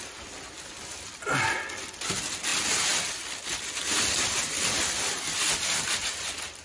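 Clear plastic protective bag rustling and crinkling in irregular bursts as it is pulled off a large subwoofer cabinet.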